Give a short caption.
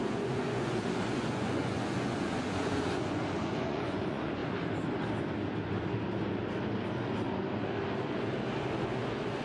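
Engines of a pack of IMCA dirt-track race cars running at racing speed, several cars at once, loud and continuous without a break.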